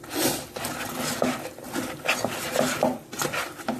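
Wooden spatula stirring and scraping sauce-coated chicken pieces around a coated frying pan, with irregular knocks and scrapes against the pan.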